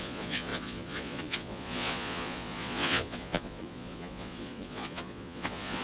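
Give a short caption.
A freshly caught fish being handled on the ice.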